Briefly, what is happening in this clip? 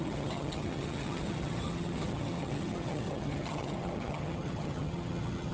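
Heavy diesel scrap-handling machinery running steadily under load, with scattered sharp cracks and metal squealing as a truck body is torn apart for scrap.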